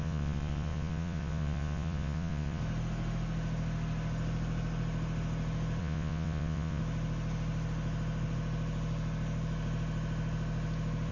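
Engine of the overhead-line work vehicle idling steadily under the aerial platform, a constant low hum that does not change.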